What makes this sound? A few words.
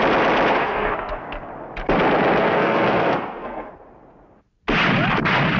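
machine gun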